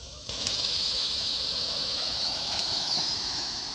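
Colour smoke fireworks hissing steadily as they burn and pour out smoke and sparks. The hiss starts suddenly about half a second in and holds.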